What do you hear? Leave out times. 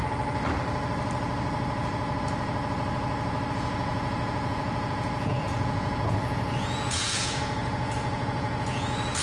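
Tire-shop air tools at work.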